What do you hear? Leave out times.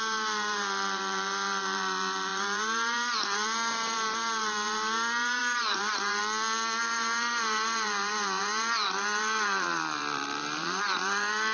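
Stihl two-stroke chainsaw held at full throttle, ripping lengthwise down a squared log.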